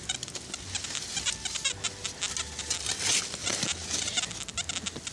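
Shovel digging into sandy soil and tossing it onto a spoil heap: the blade crunches and scrapes in the earth again and again, and loose soil patters down.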